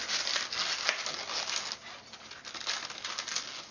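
Inflated latex 260 twisting balloons rubbing and squeaking against each other as they are handled and twisted, a dense crackly rubbing that eases briefly about two seconds in.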